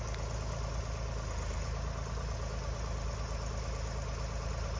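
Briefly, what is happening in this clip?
Mauldin 1500 asphalt paver's diesel engine running steadily.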